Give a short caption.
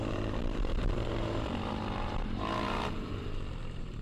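Pit bike's small single-cylinder engine heard close up on board, revving up and dropping back again and again as it accelerates out of bends and shifts gears.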